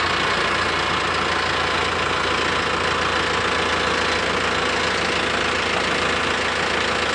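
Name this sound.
tractor engine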